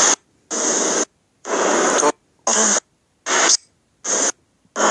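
Seven short bursts of steady, hiss-like background noise, each about half a second long, starting and stopping abruptly with silence between them.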